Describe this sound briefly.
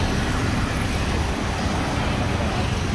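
Steady roadside traffic noise with a deep engine rumble from passing and manoeuvring vehicles.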